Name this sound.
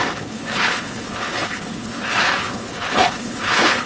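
cutting torch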